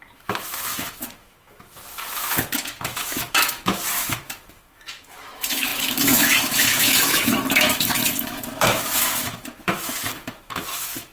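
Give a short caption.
A rubber squeegee swept in strokes across a wet granite countertop, water swishing under the blade.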